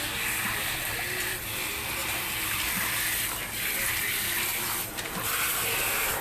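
Water spraying from a garden hose pistol nozzle on a shower setting onto a dog's wet coat and a plastic mat while the shampoo is rinsed off: a steady hiss that shifts as the spray moves across the dog.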